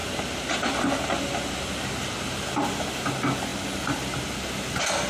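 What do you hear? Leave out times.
Kobelco hydraulic excavator's diesel engine running steadily under load while its steel bucket pushes and shifts a large boulder over rocky ground, with repeated clanks, knocks and scraping of steel on rock.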